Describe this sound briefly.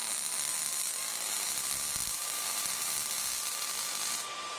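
Wire-feed arc welding on a steel rod bracket. It starts as several short bursts of tack welds.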